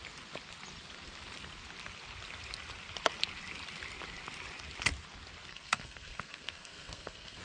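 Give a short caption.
Light rain pattering on a creek's surface as a steady, even hiss of fine drop ticks.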